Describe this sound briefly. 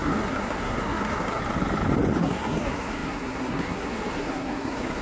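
Small community bus idling at the stop: a steady engine hum with a faint whine.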